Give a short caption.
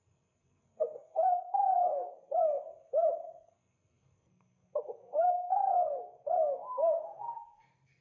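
Spotted dove cooing.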